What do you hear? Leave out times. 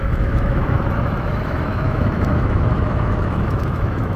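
Electric skateboard motors whining at a steady pitch over the rumble of the wheels rolling.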